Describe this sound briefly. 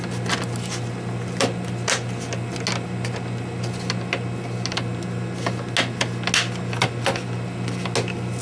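The plastic screen bezel of an HP Chromebook 14 snapping onto the display lid as it is pressed home around the edges.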